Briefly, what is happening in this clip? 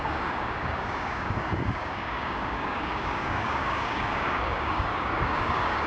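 Steady rushing noise of jet aircraft engines running on an airport apron, with low wind rumble on the microphone.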